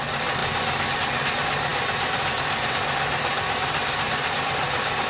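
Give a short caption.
High-speed wire harness braiding machine running, its spinning bobbin carriers making a loud, steady mechanical din.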